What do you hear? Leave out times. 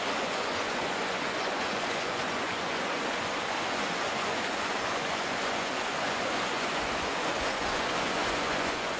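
Vizla river rapids at spring high water, rushing over low dolomite steps.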